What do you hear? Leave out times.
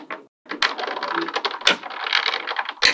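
Small magnetic balls clicking as they snap together, with single sharp clicks between stretches of dense rattling as they are handled.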